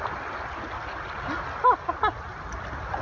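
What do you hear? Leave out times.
Lake water lapping around a canoe.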